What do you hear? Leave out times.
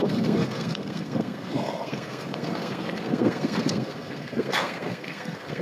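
Wind buffeting the microphone over the rumble of mountain bike tyres on a loose dirt trail during a fast descent, with occasional sharp clicks and knocks as the bike hits bumps.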